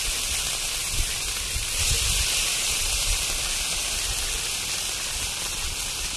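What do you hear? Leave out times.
Masala-coated fish frying in oil on a tawa.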